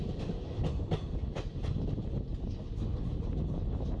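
Moving Indian Railways passenger coach heard from its window: a steady low rumble of wheels on track, with sharp clicks at uneven intervals, a few a second, as the wheels cross rail joints.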